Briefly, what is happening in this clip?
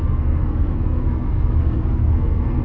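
Steady road noise of a car cruising at highway speed, heard from inside the cabin: a continuous low rumble of tyres and engine with a faint steady hum.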